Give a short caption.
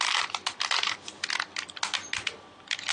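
Plastic Rubik's cube being turned rapidly by hand, sped up: a dense, fast run of clicks and rattles from the layers snapping round.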